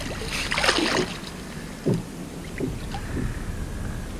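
Shallow water sloshing and splashing around a wading angler's legs as he shifts his stance, with a splashy rush about a second in and a sharper low splash just after two seconds, then a couple of smaller ones.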